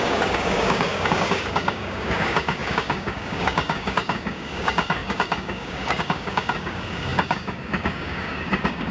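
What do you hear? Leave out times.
A DE10 diesel locomotive hauling 35-series passenger coaches passes at speed, its wheels clicking rapidly over the rail joints.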